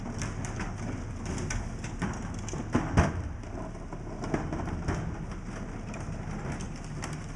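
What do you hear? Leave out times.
Rear-loader garbage truck's diesel engine idling steadily, with scattered clanks and thuds from trash carts and bags being tipped into the hopper.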